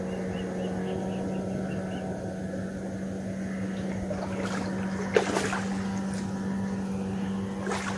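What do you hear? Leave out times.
Riverside outdoor ambience.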